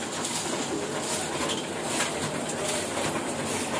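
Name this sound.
printing press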